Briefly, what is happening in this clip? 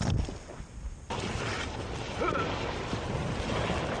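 Short wordless vocal sounds from people outdoors in the snow, over a steady rushing noise.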